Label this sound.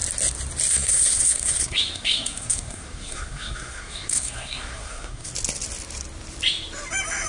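rooster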